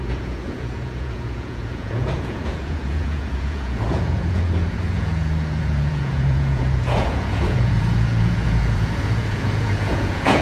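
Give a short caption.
An Aizu Railway diesel railcar approaching and pulling into the station.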